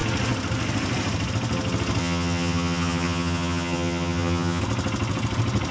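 ATV (quad bike) engine idling steadily.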